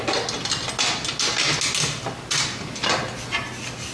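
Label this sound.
hex key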